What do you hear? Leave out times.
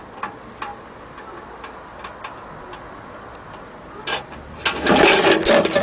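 Irregular clicks and rattles of a steel tape measure being handled against the sheet-metal gramophone horn, with a few scattered clicks after.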